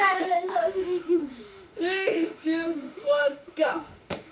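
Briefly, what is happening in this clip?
Boys' voices shouting and calling out excitedly during a game. There are sharp slaps among them.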